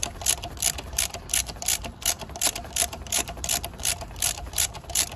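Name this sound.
ratchet wrench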